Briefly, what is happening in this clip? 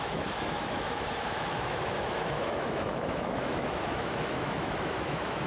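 A commuter train running along an elevated railway viaduct.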